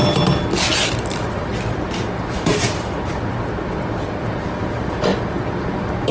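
Stainless steel pots and glass pot lids clinking and knocking, a quick run of clinks at the start with one brief metallic ring, then three single knocks spaced out, over a steady low hiss.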